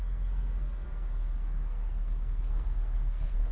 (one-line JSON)
{"title": "Cuenca, Cuenca, España - #SoundwalkingCuenca 2015-11-27 A soundwalk through the San Antón quarter, Cuenca, Spain", "date": "2015-11-27 12:54:00", "description": "A soundwalk through the San Antón quarter in the city of Cuenca, Spain.\nLuhd binaural microphones -> Sony PCM-D100", "latitude": "40.08", "longitude": "-2.14", "altitude": "937", "timezone": "Europe/Madrid"}